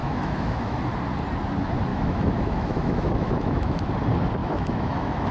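Steady city traffic noise from cars driving past, with a few faint clicks.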